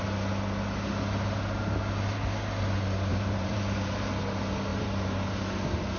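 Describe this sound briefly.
Komatsu D53P bulldozer's diesel engine running with a steady deep hum.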